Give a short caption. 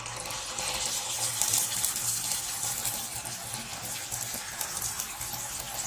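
Jalebi batter sizzling as it fries in hot oil, a steady crackling hiss.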